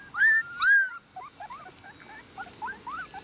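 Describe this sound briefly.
Two-week-old Siberian husky puppies whimpering and squealing: many short, high cries that rise and fall.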